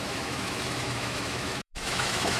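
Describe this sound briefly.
Chinese scallion stalks and vegetable strips sizzling steadily in a hot wok over a high flame while being stir-fried.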